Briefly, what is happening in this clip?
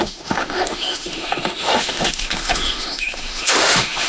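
A casting net being hauled into a boat and cleared of a tangled catch.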